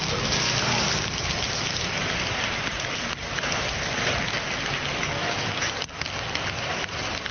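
Heavy rain pouring onto a flooded street and pavement, a steady hiss of water with no break.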